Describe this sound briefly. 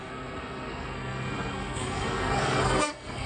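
A freight locomotive hauling a container train approaches at speed, its running noise growing steadily louder.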